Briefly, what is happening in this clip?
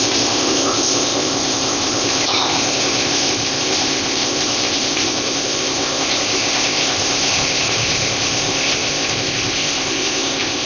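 Pork belly slices sizzling steadily in a hot pan, over a steady low hum.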